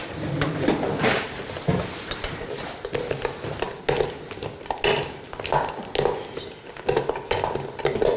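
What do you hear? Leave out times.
A metal spoon stirring white chocolate pieces in a stainless steel bain-marie bowl, clinking and scraping against the bowl again and again.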